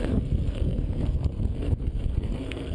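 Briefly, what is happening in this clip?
Wind buffeting an action camera's microphone and mountain bike tyres rumbling over a dirt and gravel trail while riding downhill, with occasional knocks and rattles from the bike over bumps.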